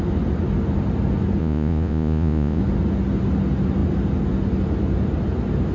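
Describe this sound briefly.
Steady cabin noise of an Airbus A320-200 in flight, heard from a window seat beside the wing-mounted jet engine: a constant low drone of engine and airflow, with a faint hum that wavers in and out.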